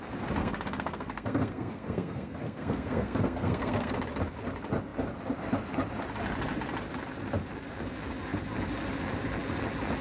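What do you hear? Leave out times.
Stone jaw crusher running, rocks clattering and cracking as they are crushed between its jaws over a steady machine rumble.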